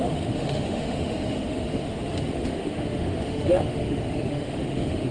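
A steady rushing noise with a few faint clicks, briefly broken by short spoken words.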